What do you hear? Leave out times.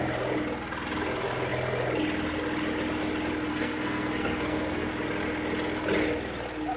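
Single-cylinder horizontal diesel engine running steadily.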